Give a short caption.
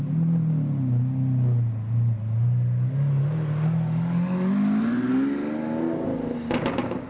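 Supercar engine revving and accelerating, its pitch climbing and falling several times, with a few sharp cracks at the top of some of the rises. It ends in a rushing noise with no clear pitch.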